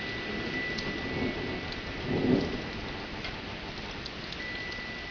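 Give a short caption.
Steady rain with scattered drips ticking, and wind chimes ringing in long held tones.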